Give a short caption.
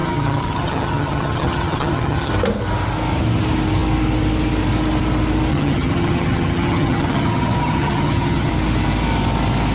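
A few sharp clicks and knocks in quick succession as a hand pushes through a vending machine's hinged delivery flap, over a steady low rumble.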